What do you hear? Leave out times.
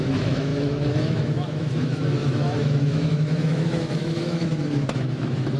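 Engines of several banger racing cars running and revving on a dirt oval, their pitches rising and falling as they race past, over a general track noise.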